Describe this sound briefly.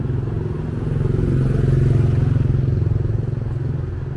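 City street traffic: a steady low rumble, with two motor vehicles passing close by.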